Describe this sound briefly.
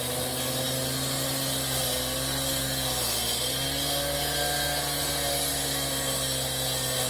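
Gas-powered walk-behind concrete saw running and cutting dry through a concrete slab, with a steady engine note and a continuous grinding hiss from the blade. The engine pitch dips briefly a few times as the blade bites under load.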